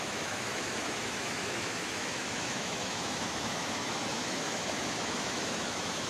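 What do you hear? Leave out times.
Mountain stream pouring over a small waterfall into a rock pool.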